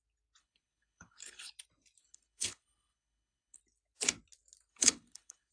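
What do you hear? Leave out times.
A large mixed slime with small beads in it being squished, stretched and pressed by hand. It makes sharp wet pops and clicks.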